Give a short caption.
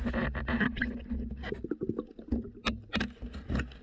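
Muffled underwater sound: water moving and gurgling around the camera.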